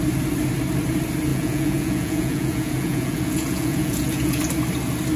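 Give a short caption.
Chicken pieces bubbling and sizzling in liquid in a stainless-steel frying pan, over a steady low hum. There are a couple of faint ticks late on.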